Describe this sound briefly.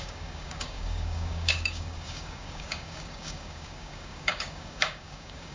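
Irregular metallic clicks and clinks of hand tools on metal, as hydraulic hose fittings are undone from a backhoe's control valve, over a steady low rumble.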